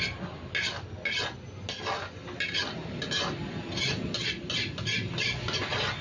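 A metal ladle scraping and clinking against a large black wok and a stainless steel tray as thick tomato stew is scooped out. The strokes are short and irregular, a few each second.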